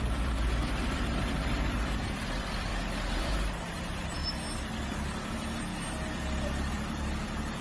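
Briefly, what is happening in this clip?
HIMARS launcher truck's diesel engine running steadily at idle.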